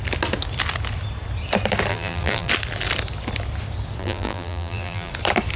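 Camping gear being handled and packed: plastic items clacking and gear rustling, with a few sharp knocks, the loudest about one, two and a quarter, and five and a half seconds in, over a low steady rumble.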